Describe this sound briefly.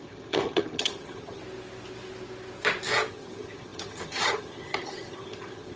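Kitchen knife cutting cucumber slices into quarters on a cutting board.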